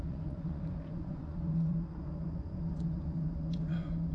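A steady low mechanical hum holding one constant pitch over a rumble, like an engine idling, with a few light clicks near the end.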